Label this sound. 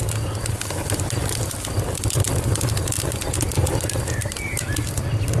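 campfire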